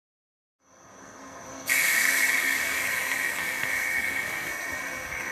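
KuMoYa 443 inspection electric train setting off from a brief stop, its running noise fading in, with a loud steady hiss that starts suddenly about two seconds in.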